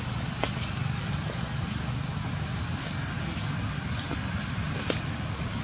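Steady low rumbling background noise, with two faint clicks.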